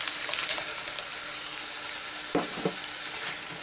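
Onion and ginger-garlic paste sizzling steadily in a frying pan as tomato puree is poured in and stirred. A sharp knock, then a lighter one, come a little past the middle.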